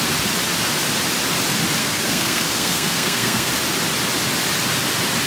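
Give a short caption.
Steady rushing of a nearby river, with two brief clusters of sharp clicks or knocks.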